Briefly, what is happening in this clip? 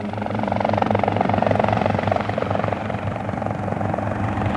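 Small bubble-canopy helicopter flying low and close, its rotor beating rapidly over a steady engine drone.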